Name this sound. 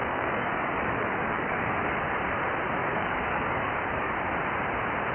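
radio static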